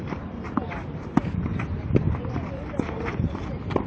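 Tennis rally on a clay court: a series of sharp pops from the racket striking the ball and the ball bouncing, several of them a half second or so apart, with footsteps on the clay.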